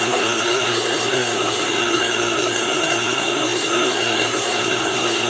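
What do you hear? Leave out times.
Parkside PKA 20-LI A1 cordless 20 V compressor running steadily under load as it pumps up a car tyre, an even mechanical hum with a steady high tone over it. The tyre pressure is climbing from about 1.5 bar toward the 2.5 bar shut-off.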